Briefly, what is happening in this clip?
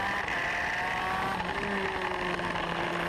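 Modena KZ 125 two-stroke shifter kart engine at racing speed. Its pitch climbs in runs of short rising steps as it goes up through the gears.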